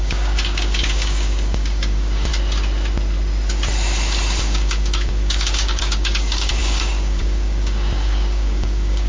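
Typing on a computer keyboard in short runs of keystrokes with brief pauses between them, faint, over a steady low hum.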